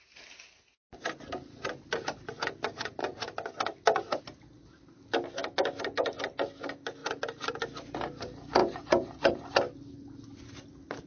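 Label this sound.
hand saw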